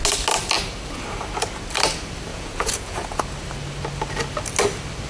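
Sharp clicks and knocks as the wooden top of a bee package is pried loose by hand: a quick run of three near the start, then scattered single knocks. A low steady hum comes in past the middle.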